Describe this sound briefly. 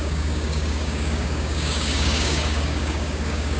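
Steady low-pitched hum of powered-up industrial machinery.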